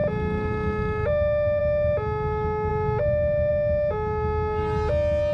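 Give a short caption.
Railway level-crossing alarm on an NP-type crossing sounding its two-tone warning.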